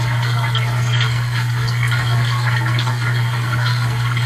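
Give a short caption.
Running dishwasher heard from inside the tub during the wash: water spraying and spattering onto the dishes over a steady low hum.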